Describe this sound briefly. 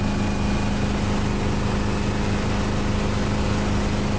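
Small helicopter's engine and rotor running steadily, heard from inside the cabin as a loud, even drone with a fast beat from the rotor.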